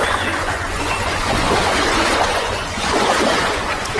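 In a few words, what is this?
water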